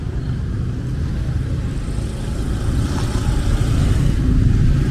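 Motor vehicle engine running in street traffic, a steady low rumble that grows a little louder near the end.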